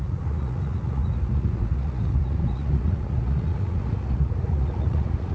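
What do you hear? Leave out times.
Wind buffeting the microphone: a loud, gusty low rumble throughout.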